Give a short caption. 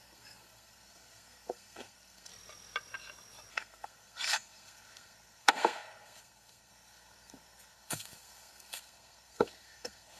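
Hand tool chopping a split piece of sassafras held upright on a bench: a few scattered knocks.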